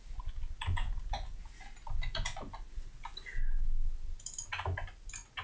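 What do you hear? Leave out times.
Computer keyboard typing.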